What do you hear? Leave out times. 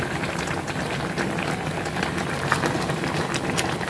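Pot of clear spinach soup boiling hard: a steady bubbling with many small irregular pops.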